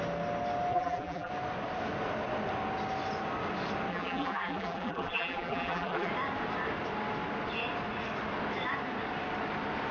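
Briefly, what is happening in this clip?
Keisei 3700-series electric train pulling away from a stop. Its inverter-driven traction motors whine in several tones that climb in pitch step by step as it accelerates, over the rumble of wheels on rail.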